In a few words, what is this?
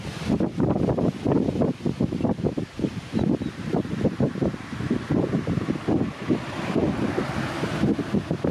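wind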